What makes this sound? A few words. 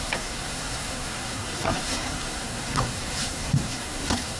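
bird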